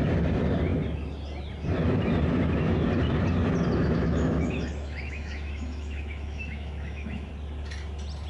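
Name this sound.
balloon burner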